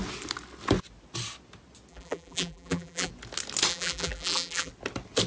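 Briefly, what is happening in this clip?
Crunchy slime being pressed and squeezed by hand, crackling and popping in dense runs of sharp clicks.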